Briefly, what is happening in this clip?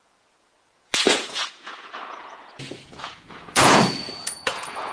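A string of rifle shots from an M1A National Match semi-automatic rifle.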